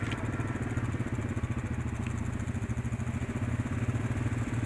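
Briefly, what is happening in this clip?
Yamaha Grizzly ATV engine running under way.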